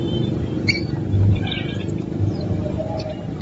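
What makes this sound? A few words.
bird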